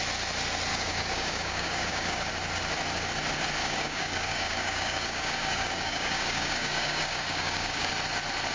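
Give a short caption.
MIDACO automatic pallet changer running, moving a large loaded pallet slowly along its rails into a YCM vertical machining center, with a steady low mechanical hum from the machinery.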